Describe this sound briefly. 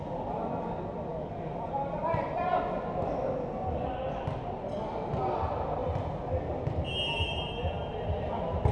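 Volleyball being played in a large hall: repeated hits of hands on the ball and players calling and shouting.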